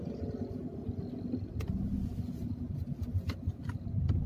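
Car engine and road rumble heard from inside the cabin while creeping forward in slow traffic, with a few faint clicks.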